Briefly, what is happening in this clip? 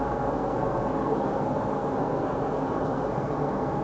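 Steady road noise inside a car cruising on a highway: tyre rumble and engine hum, with no sudden changes.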